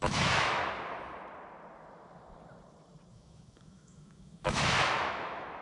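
Two rifle shots from a scoped rifle, about four and a half seconds apart, each a sharp crack followed by a long echo fading away over a second or two.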